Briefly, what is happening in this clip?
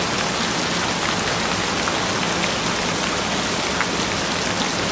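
Steady recorded rain falling in an even, continuous patter, with a steady low tone underneath.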